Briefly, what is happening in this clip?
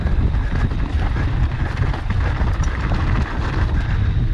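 Electric mountain bike descending rocky singletrack at speed: tyres crunching over dirt and rock, with constant rattling and knocking from the bike over the bumps.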